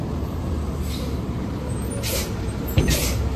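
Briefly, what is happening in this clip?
Garbage truck's engine running steadily.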